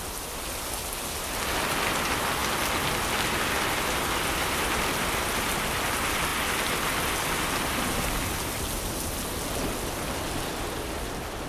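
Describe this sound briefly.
Steady rain-storm noise: a continuous rain hiss over a low rumble.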